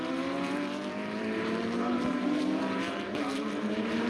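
Several Porsche 911 GT3 Cup race cars' 3.8-litre flat-six engines accelerating, their pitch climbing steadily, with a brief break a little over three seconds in.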